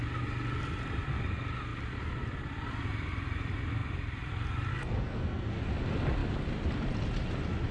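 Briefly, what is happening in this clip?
Honda CRF300L Rally's single-cylinder engine running while riding on dirt and gravel trails, heard from on the bike with heavy wind noise on the microphone.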